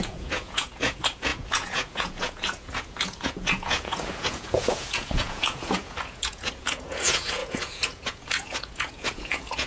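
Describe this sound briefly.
Close-miked eating: a man chewing rice and curry eaten by hand, with many sharp mouth clicks and wet smacks and some crunchy bites, while his fingers mix rice on a steel plate.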